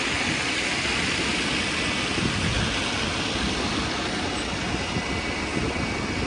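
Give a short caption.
City road traffic passing on a wet street, a steady rumble and hiss of vehicles and tyres.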